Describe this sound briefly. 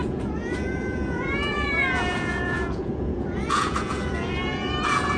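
Several domestic cats meowing repeatedly, their calls overlapping, as they wait to be fed breakfast. There is a steady low hum underneath.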